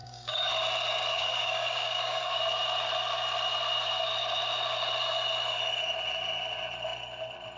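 DF64 single-dose coffee grinder with SSP multi-purpose burrs grinding a 10 g dose of light-roast beans. The motor cuts in suddenly about half a second in, with a steady whine over the crunch of the beans, and the grinding thins out from about six seconds in.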